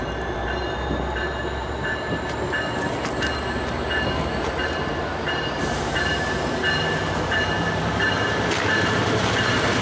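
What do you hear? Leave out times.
An Amtrak Cascades passenger train with Talgo cars running in and passing close, its rumble growing steadily louder as it nears. A thin, steady high whine rides over the rumble, and a faint rising whistle climbs slowly through the upper range.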